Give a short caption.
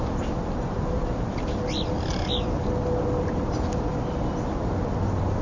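Black vultures feeding right at the microphone.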